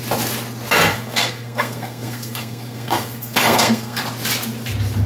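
A large striped beach umbrella being handled and opened: a few sharp clacks from its pole and frame, the loudest about a second in and again past three and a half seconds, with a couple of lighter knocks between.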